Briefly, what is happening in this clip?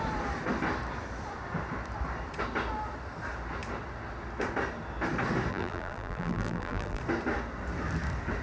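Electric commuter train running on rails, heard from inside the front car: a steady rumble of wheels and running gear, with sharp clicks over rail joints now and then.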